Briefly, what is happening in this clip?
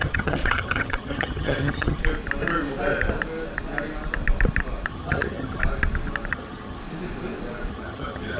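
Indistinct conversation among several people.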